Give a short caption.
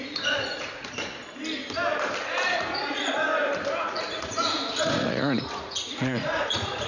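A basketball being dribbled on a hardwood gym floor during play, a scatter of short bounces, with voices of players and spectators echoing in the gym.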